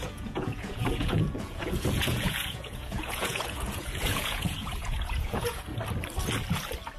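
A small rowboat being rowed on a lake: oars pulling through the water with splashing and water slapping against the hull.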